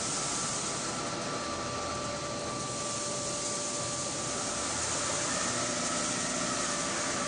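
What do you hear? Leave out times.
Industrial machinery of an aluminium chip melting furnace line running: a loud, steady drone with a constant whine and hiss.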